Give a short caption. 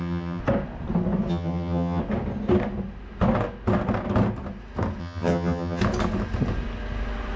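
Glass bottles and jars crashing and clattering as household glass bins are tipped into the hopper of a Dennis Eagle Elite refuse truck, with repeated knocks from the bins and lift. The truck's engine hums steadily underneath.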